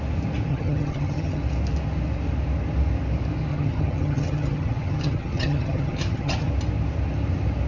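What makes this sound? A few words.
machine hum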